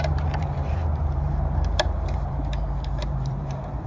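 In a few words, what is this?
wire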